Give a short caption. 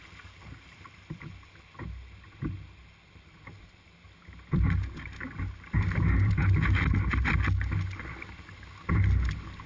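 Shallow river rapids rushing and splashing around an open canoe as it runs downstream, with scattered knocks and thumps.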